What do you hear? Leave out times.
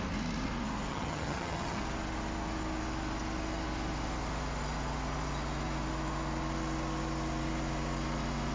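Petrol engine of a Frontier OS27 bandsaw mill running loudly.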